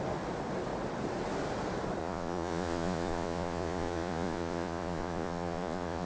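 Stream water rushing steadily through a narrow rock chute and churning into the pool below.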